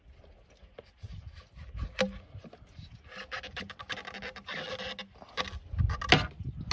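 A screwdriver scraping and prying at a coolant hose connection on the old thermoplastic Y-pipe, working it free. There is a stretch of scraping and rubbing about three seconds in, and several sharp clicks and knocks near the end.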